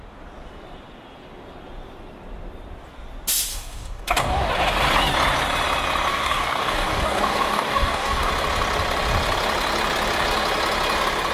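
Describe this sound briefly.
Volvo Olympian double-decker bus's rear-mounted diesel engine.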